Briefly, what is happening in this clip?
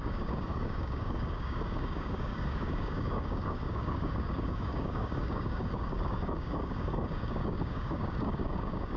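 BMW F 850 GS motorcycle on the move at a steady pace: constant wind rush over the microphone with the engine running underneath, without let-up.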